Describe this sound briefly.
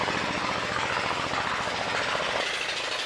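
An engine running with a rapid, pulsing beat.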